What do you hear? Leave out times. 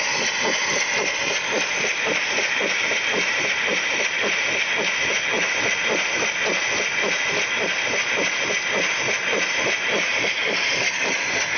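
Steam donkey hoist engine running steadily, its exhaust chuffing in a rapid, even beat over a continuous hiss of escaping steam.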